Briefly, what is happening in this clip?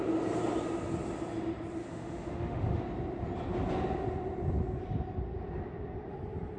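Bombardier R179 subway train accelerating out of the station: its traction motors whine in several tones that rise slowly in pitch over the rumble and clatter of wheels on rail.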